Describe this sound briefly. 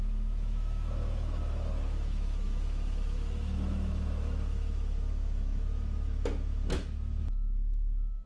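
Audi 5000 CS Quattro turbocharged five-cylinder engine running.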